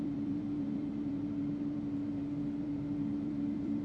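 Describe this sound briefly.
Steady cabin hum inside an airliner with its engines running: one strong low steady tone over an even rush of air, holding level with no rise in engine power.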